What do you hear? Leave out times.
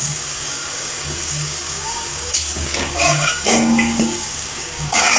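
Broccoli and potatoes sizzling in a steel kadai while a metal spatula stirs and scrapes them, with clinks against the pan and a couple of dull knocks.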